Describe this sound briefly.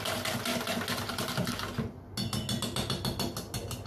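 Wire whisk beating cake batter in a stainless steel bowl, the wires clicking rapidly against the metal.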